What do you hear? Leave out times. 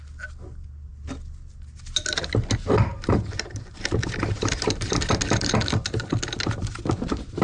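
Brass pipe fittings clicking and rattling in gloved hands as a PEX adapter's union nut is fitted and hand-threaded onto a brass water pressure reducing valve.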